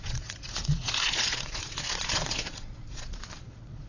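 Trading-card pack wrapper being torn open and crinkled: a dense crackling rustle lasting about two and a half seconds, then quieter handling of the cards with one click near the end.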